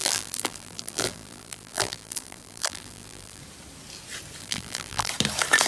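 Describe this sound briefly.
Stretchy jelly slime being stretched and squeezed by hand, crackling and popping in irregular bursts.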